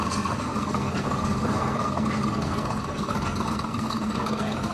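Car engines running low and steady at idle speed as cars roll slowly past.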